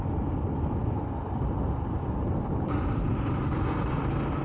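Motorcycle riding at road speed: the engine runs steadily under a heavy rush of wind on the microphone, and the rush grows stronger about three seconds in.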